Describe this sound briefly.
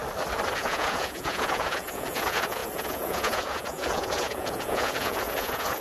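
Wind rushing and buffeting over the microphone of a camera carried on a moving road bike: a loud, steady roar of noise that flutters with gusts.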